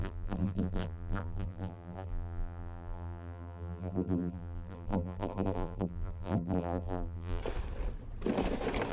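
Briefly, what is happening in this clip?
Gear and fish being handled on a plastic pickup-truck bed liner: a string of short knocks and clicks over a steady low wind rumble on the microphone.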